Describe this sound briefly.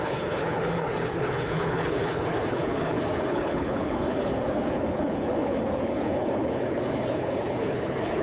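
Boeing 747 freighter's four jet engines on approach, passing low overhead.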